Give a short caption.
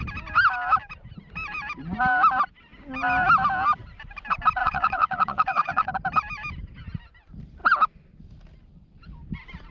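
Hand-blown goose calls working incoming specklebellies and Canada geese: rapid runs of honks and clucks in bursts with short breaks.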